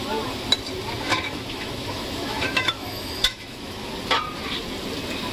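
Sauce sizzling in an aluminium wok on a gas stove, with a metal spoon clinking several times against the wok and a bowl as food is scooped out.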